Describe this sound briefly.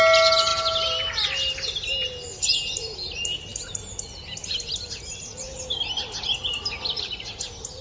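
Birds chirping and singing throughout.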